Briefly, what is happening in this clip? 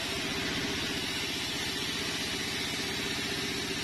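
Sawmill band saw running steadily while ripping sengon wood into rafter stock. The machine drone is constant.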